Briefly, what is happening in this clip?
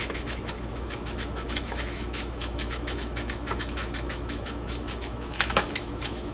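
Scissors cutting a kraft paper envelope in a long run of short snips, with the paper rustling, over a low steady hum.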